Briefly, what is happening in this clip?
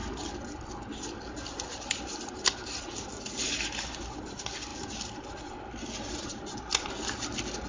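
Paper crinkling and crackling in many small irregular snaps as a spiral-cut strip of paper is rolled up tightly between the fingers, over a faint steady hum.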